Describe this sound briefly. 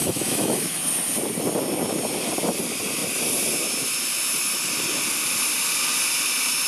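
The twin Pratt & Whitney Canada PW615F turbofans of a Cessna 510 Citation Mustang run at taxi power with a steady high-pitched whine over a rushing roar.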